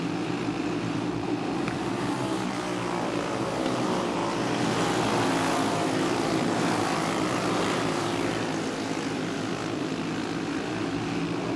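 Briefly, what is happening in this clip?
A pack of racing karts running flat out together, their Briggs & Stratton Animal single-cylinder engines buzzing at high revs. The drone swells and fades and the pitch rises and falls as the karts pass and work through the turns.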